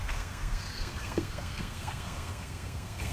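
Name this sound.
bird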